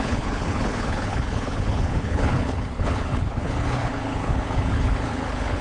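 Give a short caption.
Yamaha XT 660Z Ténéré's single-cylinder engine running steadily while riding, under a steady rush of wind and road noise.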